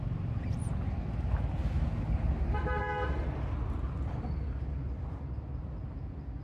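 A vehicle horn gives one short toot about two and a half seconds in, over a steady low rumble.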